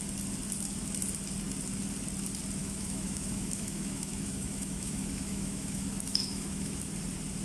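A ring of sfenj yeast dough frying in shallow oil in a pan: a faint, steady sizzle with fine crackles over a low steady hum, and one short sharp pop about six seconds in.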